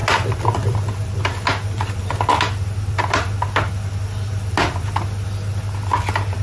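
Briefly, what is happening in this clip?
About a dozen irregular sharp clicks and taps of plastic spice jars and shaker containers being handled.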